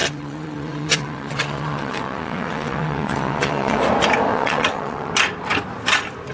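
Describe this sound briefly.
A motor vehicle running nearby.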